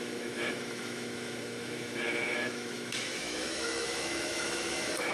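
GM hidden wiper motor for a 1970–81 Camaro running on the bench with a steady whir, worked through its dash wiper switch. A single sharp switch click comes about three seconds in, and the motor's sound changes just after it.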